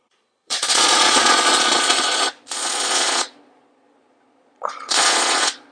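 Welding arc crackling in three bursts, the first the longest and a short pause between each, as a steel tube is welded into the mini bike's headset.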